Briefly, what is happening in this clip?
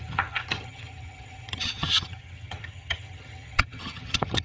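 Ender 3 Pro 3D printer powered on.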